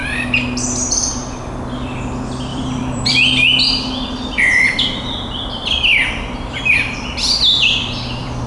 Приокский р-н, Нижний Новгород, Нижегородская обл., Россия - birds 1 nn
Nizhnij Novgorod, Nizhegorodskaya oblast', Russia, June 2016